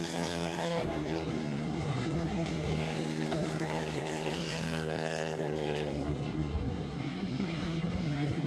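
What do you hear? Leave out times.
Engines of several 150 Kayak class racing karts, revving up and down as they race past, with a few different engine pitches overlapping.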